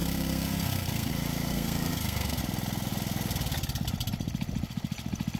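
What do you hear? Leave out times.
Small Honda engine idling with an even putter.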